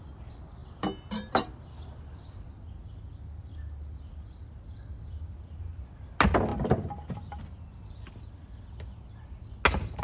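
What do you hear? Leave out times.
Cooking utensils knocking and clinking.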